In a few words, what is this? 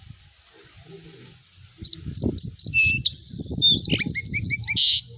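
bird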